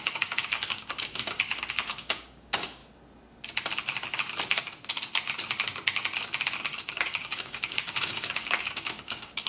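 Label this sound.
keyboard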